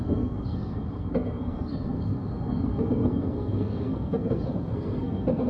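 Ravenglass and Eskdale Railway 15-inch-gauge miniature train running along the track, heard from the carriage: a steady rumble of wheels on rails with scattered clicks and a thin steady high whine.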